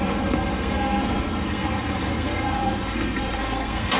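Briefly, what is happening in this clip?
A vehicle running with a steady low rumble.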